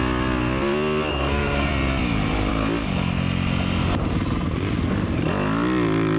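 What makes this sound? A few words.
dirt bike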